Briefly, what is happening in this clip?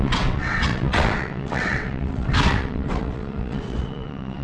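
Crows cawing, a run of about six harsh calls over a steady low rumble.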